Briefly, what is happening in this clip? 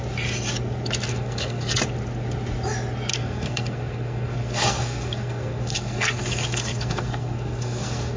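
Scattered small clicks, taps and squishes of a turkey baster and the plastic-and-styrofoam incubator being handled as water is squirted into the incubator's water channels, over a steady low hum.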